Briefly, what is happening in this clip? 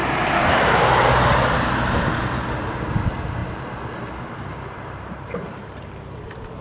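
A vehicle passing by.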